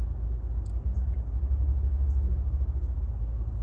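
A few faint light clicks as a copper cable lug is worked onto the stripped strands of a heavy battery cable, over a steady low hum.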